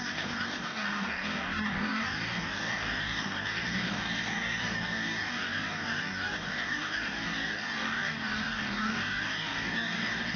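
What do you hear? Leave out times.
An engine running continuously.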